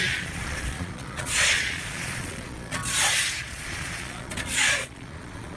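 Peanuts and hot sand being stirred and scraped in a large steel wok: four raspy scraping strokes about a second and a half apart.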